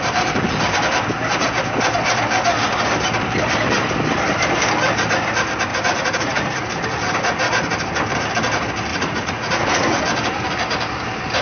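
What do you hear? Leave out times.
Open-air tram trolley under way: a steady rumble of its engine and running gear, with scattered clicks and rattles.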